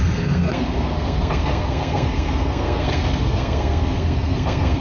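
Steady low rumble of a moving regional passenger train, with a sharp click just under a second in and faint clicks every second and a half or so from the wheels on the track.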